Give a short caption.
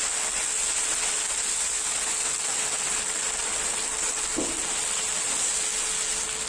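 Food sizzling as it fries in a hot pan: a steady hiss that slowly dies down.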